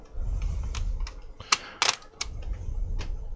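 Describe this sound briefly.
Hands working a laptop: scattered sharp clicks of keys and the touchpad being pressed, with dull low bumps of the machine being handled between them.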